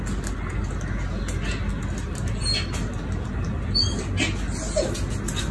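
A couple of short, high animal chirps about two and a half and three and a half seconds in, over scattered light clicks and a steady low background noise.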